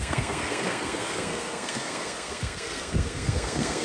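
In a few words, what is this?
surf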